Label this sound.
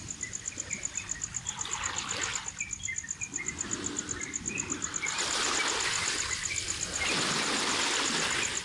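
ocean waves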